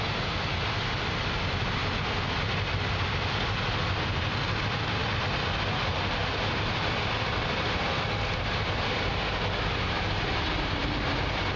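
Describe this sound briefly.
Steady low drone of a passing tugboat's diesel engines pushing a barge, with wind rushing over the microphone.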